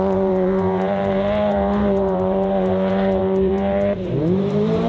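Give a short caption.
Mazda Miata's four-cylinder engine revving hard and held at a high, steady pitch.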